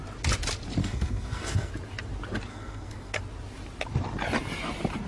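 Scattered clicks, knocks and rustling of hands handling things inside a car, over a low steady hum.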